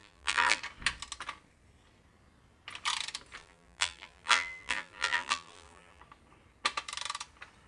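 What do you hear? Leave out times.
Ratcheting torque wrench on a long socket extension clicking in short, quick runs as the oil pan bolts are run down and tightened, with light metal clinks of the socket and extension.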